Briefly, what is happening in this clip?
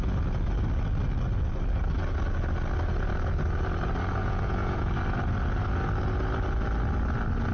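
Yamaha R15M's single-cylinder engine pulling through the gears under acceleration: its pitch climbs, drops at an upshift, and climbs again several times.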